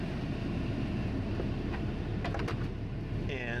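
6.7 L Cummins diesel running at a steady low idle, heard from inside the cab, with a few sharp plastic clicks from the interior trim about two and a half seconds in.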